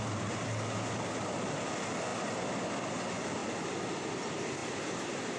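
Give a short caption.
A mixed freight train's wagons rolling past on a curved track, with a steady rumble, wheel-on-rail noise and some faint wheel squeal.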